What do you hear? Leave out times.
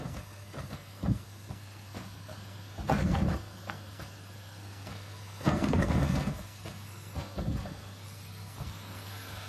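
Vacuum cleaner running with a steady hiss and hum, broken by many short, irregular knocks and rubs from balloons and fluff against the nozzle.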